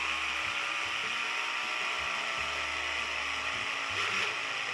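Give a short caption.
DeWalt cordless drill motor running on an old NiCad battery pack with the trigger held.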